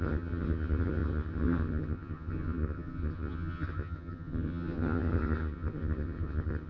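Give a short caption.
Off-road dirt bike engine under racing load, revving up and down without a break, with the bike clattering over rough ground.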